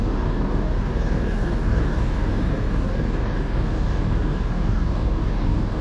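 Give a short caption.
Helicopter in cruise flight heard from inside the cabin: the rotor and engine make a loud, steady, unbroken drone, with a faint steady whine riding above it.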